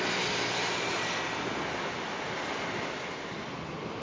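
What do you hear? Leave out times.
Steady rush of wind and water with a faint low hum as a large refrigerated cargo ship passes close by.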